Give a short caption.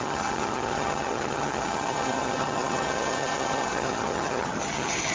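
Electric RC plane's brushless motor and propeller whining as the throttle changes.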